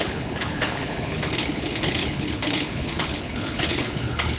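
Metal wire shopping cart rattling as it is pushed along, its wheels rolling over a polished concrete floor with a steady clatter of quick, irregular clicks.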